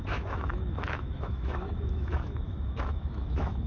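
Footsteps of someone walking on sandy ground, several irregular steps about two a second, over a low steady rumble.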